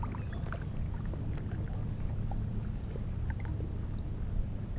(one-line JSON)
{"title": "Lithuania, Sudeikiai, at the lake", "date": "2013-05-19 13:50:00", "latitude": "55.62", "longitude": "25.68", "altitude": "141", "timezone": "Europe/Vilnius"}